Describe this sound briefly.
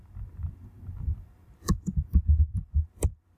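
Typing on a computer keyboard in short runs of keystrokes with brief pauses between them. Each keystroke lands with a sharp click and a low thud.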